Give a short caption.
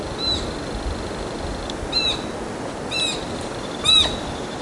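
Footsteps cracking twigs and needles on a forest floor.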